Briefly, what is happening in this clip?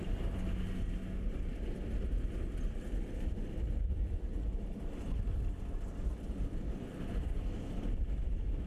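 Kubota DC-70 combine harvester running steadily under load as it cuts and threshes rice: a continuous low engine drone with the whir and hiss of the cutting and threshing machinery.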